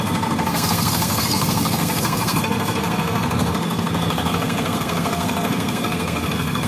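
A machine running with a steady, rapid rattle; a hiss joins it about half a second in and stops about two seconds later.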